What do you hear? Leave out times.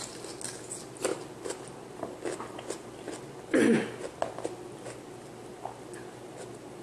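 Close-up eating sounds.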